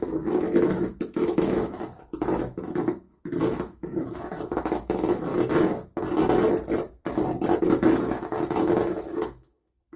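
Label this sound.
canvas rubbing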